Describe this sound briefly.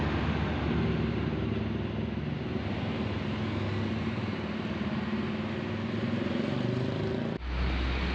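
A large coach's diesel engine running as the bus moves off, a steady low drone.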